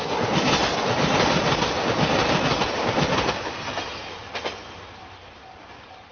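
JR Shikoku 2700 series diesel train passing close by: engine and wheels clattering over the rails, loud for the first four seconds or so, then fading as it moves away.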